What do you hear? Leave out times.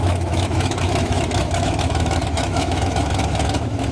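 Pro modified mud truck's engine running hard at high revs as the truck powers through a mud pit.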